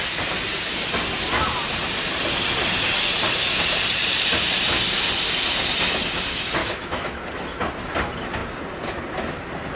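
Narrow-gauge steam locomotive blowing off steam with a loud, steady hiss that cuts off suddenly about six and a half seconds in. After it, a passenger train runs quietly on the rails with scattered light clicks.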